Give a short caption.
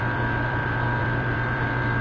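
Hobby spray booth's exhaust fan running with a steady hum, over an even hiss of air from the airbrush spraying.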